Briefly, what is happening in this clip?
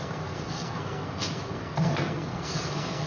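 A printed shirt being handled at a screen printing press.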